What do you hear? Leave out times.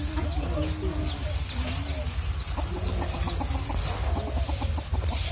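Aseel chickens clucking, a string of short, low calls one after another.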